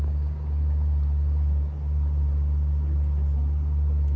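Motor of a wooden canal boat under way, running as a steady low drone.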